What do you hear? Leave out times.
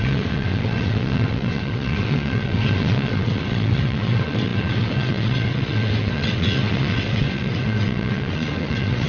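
Double-stack container freight train rolling past with a steady rumble of wheels on rail, with clicking over rail joints and a thin steady high ringing tone over it.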